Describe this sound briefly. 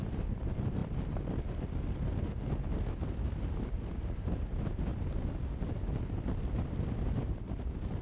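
Heavy wind rushing over the microphone of a camera on a motorcycle cruising at steady highway speed, with the bike's engine and tyre drone underneath and a thin, steady high whine.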